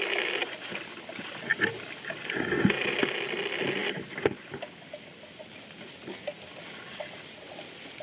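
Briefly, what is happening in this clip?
Water buffalo grazing close by.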